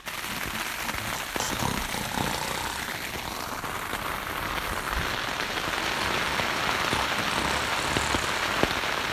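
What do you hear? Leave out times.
Rain falling steadily on a tent shelter, with many small drop ticks.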